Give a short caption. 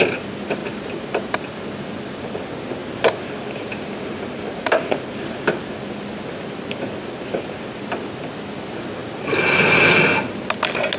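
Scattered clicks and knocks from hands working a microfilm reader's controls.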